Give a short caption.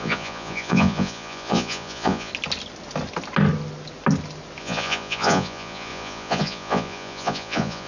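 Call ducklings paddling and splashing in shallow water in a plastic tray: irregular small splashes, drips and taps against the plastic.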